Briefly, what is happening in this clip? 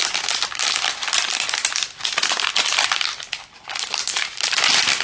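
Blind-bag packaging crinkling and rustling as it is handled and opened, in stretches broken by short pauses.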